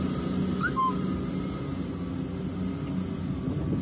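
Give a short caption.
The diesel engine of an L&T (Poclain) 300 hydraulic excavator runs under load as it digs and loads a tipper truck.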